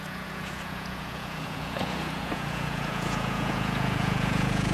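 A motor vehicle's engine running with a low hum, growing steadily louder toward the end.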